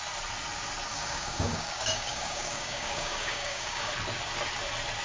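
Raw chicken wings being stirred and washed by hand in a bowl of salted water, a steady wet hiss with a soft knock and a sharp clink about one and a half seconds in.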